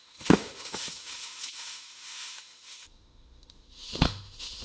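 A gorilla displaying at a mirror in leaf litter. There is a sharp thump about half a second in and another about four seconds in, with rustling and scuffing between them.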